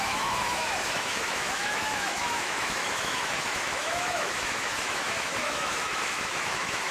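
Audience applauding steadily, with a few voices whooping and calling out over the clapping.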